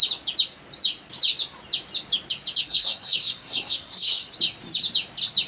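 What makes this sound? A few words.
chick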